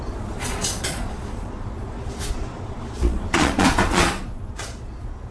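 Kitchen items being handled at a stove: three short knocks about half a second in, then a louder run of clattering knocks around three and a half seconds in.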